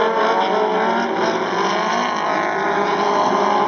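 Autocross buggy engines running hard as the buggies race by on dirt, their pitch rising and falling with the revs.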